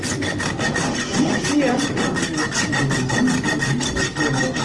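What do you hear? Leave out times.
Farrier's rasp filing a horse's hoof, in rapid, even back-and-forth strokes.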